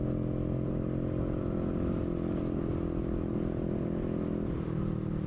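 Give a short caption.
Motorcycle engine running steadily while riding along a road, heard from on the bike.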